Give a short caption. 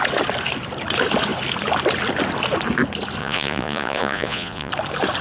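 Paddling an inflatable kayak: irregular small splashes and drips of water from the paddle blades against a steady wash of water.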